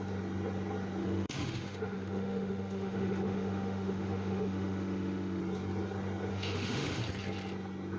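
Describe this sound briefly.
Industrial sewing machine running steadily, stitching a seam, with a constant low hum.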